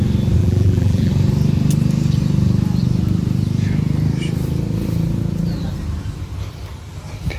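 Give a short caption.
A motor vehicle's engine running steadily nearby.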